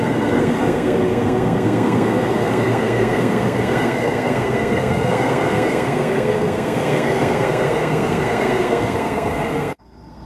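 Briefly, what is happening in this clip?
A 12-car JR West Shin-kaisoku electric train of 225- and 223-series cars pulls away from the platform.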